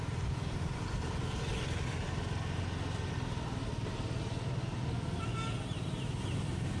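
Motor scooter riding at low road speed, heard from the pillion seat: a steady engine and road rumble with wind buffeting the microphone.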